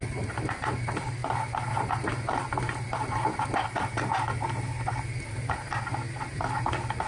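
Cashew nuts being stirred and toasted in a non-stick frying pan with a wooden spatula: irregular clicking and knocking of the nuts and spatula against the pan, over a faint steady hiss.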